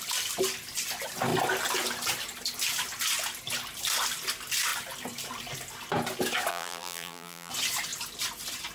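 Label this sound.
pouring water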